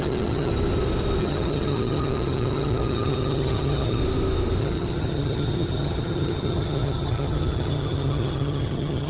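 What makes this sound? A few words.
aircraft engine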